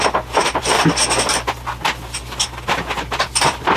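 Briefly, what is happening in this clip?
Green pressure-washer hose being uncoiled and straightened by hand: faint, irregular rustles, scrapes and light knocks as the coils are pulled loose.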